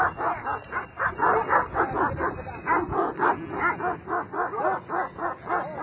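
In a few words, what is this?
dog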